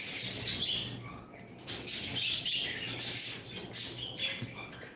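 Birds chirping: a string of short, high calls every second or so.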